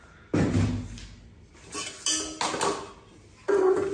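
Metal pot and lid clanking as they are handled and set down: about five knocks, some ringing briefly.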